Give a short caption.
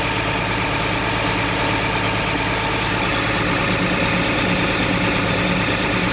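An FMTV truck's diesel engine running steadily at a raised hand-throttle idle with the PTO engaged, driving the winch as it reels its cable in, heard from inside the cab.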